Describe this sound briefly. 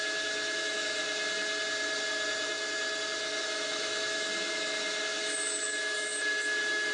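Milling machine running with a 6 mm roughing end mill cutting a slot in an aluminium casting: a steady whine of several tones.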